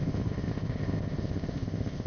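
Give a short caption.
Small mini motorcycle engine running under way, its note rising and falling repeatedly as the throttle opens and closes.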